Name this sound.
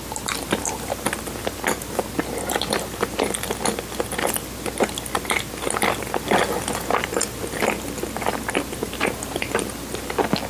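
chewing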